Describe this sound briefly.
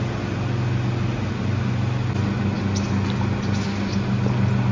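Water swishing in a steel bucket as a gloved hand stirs potassium hydroxide into it, over a steady low hum in the room.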